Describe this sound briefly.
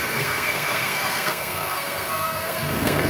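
Two short knocks.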